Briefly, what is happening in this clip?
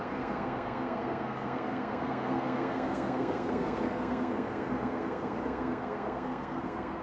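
Jet engines of a Boeing 747-400 running while the airliner moves on the ground.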